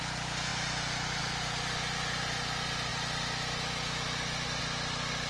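Troy-Bilt 8000-watt generator's 15 HP Briggs & Stratton OHV engine running steadily at an even speed, its clogged carburetor freshly cleaned.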